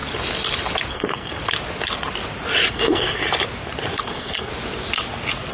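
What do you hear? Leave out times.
A person biting and chewing braised meat off the bone, with many irregular sharp wet clicks and smacks of lips and teeth.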